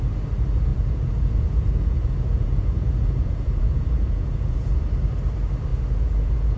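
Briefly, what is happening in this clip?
Steady low road and engine rumble inside a moving car's cabin.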